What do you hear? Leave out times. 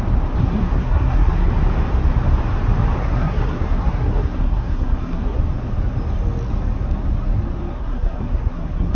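Road traffic heard from a moving bicycle.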